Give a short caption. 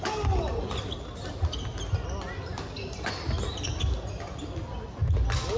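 Badminton doubles rally on an indoor hardwood court: rackets strike the shuttlecock sharply several times, amid thuds of feet and the squeak of court shoes on the floor. Voices carry in the echoing hall throughout.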